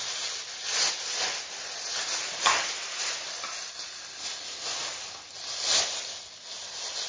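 Thin plastic shopping bag rustling and crinkling as it is handled, in irregular bursts with a few sharper crackles.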